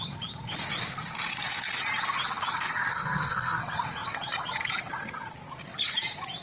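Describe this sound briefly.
Scattered clinks and knocks of metal cooking utensils being handled, with birds chirping in the background.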